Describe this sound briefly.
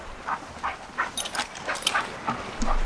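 Dogs on leashes whining and yipping excitedly, among a scatter of sharp clicks.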